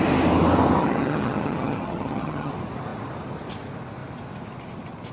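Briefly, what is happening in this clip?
Road traffic noise with a motor vehicle going by.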